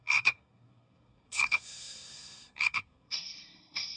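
Frogs croaking at night: three short double croaks about a second and a quarter apart, with a steady hiss between the later ones.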